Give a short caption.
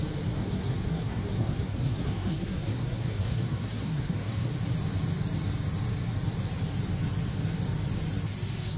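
Gravity-feed spray gun hissing as it sprays paint onto a car body, over a steady low hum.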